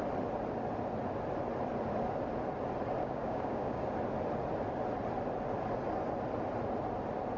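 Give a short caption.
Steady cabin noise of a Boeing 777-200 in cruise flight: engine and airflow noise with no change in pitch.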